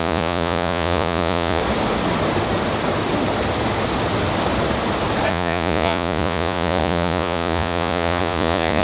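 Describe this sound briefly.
Steady rush of river water pouring over a low rock ledge and through shallow rapids, with a few brief louder moments now and then.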